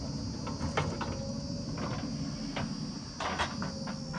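Diesel engines of a JCB 3DX backhoe loader and a tractor running steadily, with irregular clunks and knocks as the loader's bucket tips soil into the steel tractor trolley. The loudest knocks come about a second in and twice in quick succession past the three-second mark.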